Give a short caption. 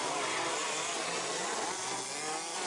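Several radio-controlled 2WD buggies racing, their motors whining in many overlapping tones that glide up and down as they speed up and slow down, over a steady hiss.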